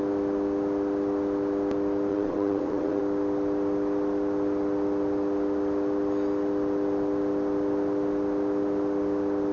Ленинский пр-т., Москва, Россия - Near the transformer substation
Night. Quietly. Spring. Yard. You can hear the transformer substation humming.
16 May, 01:10